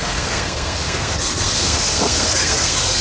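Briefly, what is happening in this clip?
Steady outdoor wind-like rushing with a few faint chirps.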